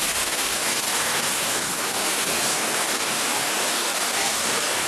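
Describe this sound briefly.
Rushing water from the waterfall and rocky stream, a loud steady hiss.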